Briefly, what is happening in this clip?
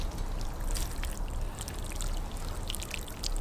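Water pouring from an enamel kettle onto a whole sturgeon, splashing and trickling over the fish's skin onto the wooden board beneath.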